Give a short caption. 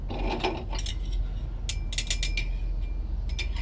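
Metal clinks and rattles from hands working among the parts in the engine bay of a John Deere 8600i forage harvester.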